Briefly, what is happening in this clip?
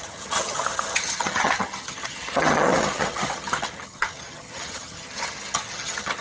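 Shovels scraping and crunching through sand and gravel, with scattered knocks of small stones. Later come sparse knocks and rustles.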